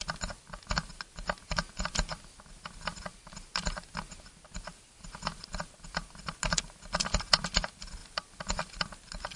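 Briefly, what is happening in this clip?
Mountain bike clattering and ticking as it rolls fast down a rough dirt trail: rapid, irregular rattling from the bike and its mounted camera jolting over bumps.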